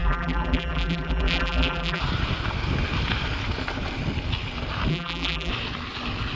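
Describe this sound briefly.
Mountain bike rolling fast down a loose dirt trail: steady wind rumble on the microphone over the hiss of knobby tyres on dirt and gravel, with a few small clicks and rattles from the bike.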